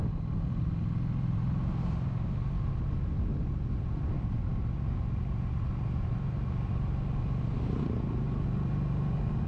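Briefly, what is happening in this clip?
Triumph motorcycle engine running steadily while riding, with a few short swells of rushing noise on top.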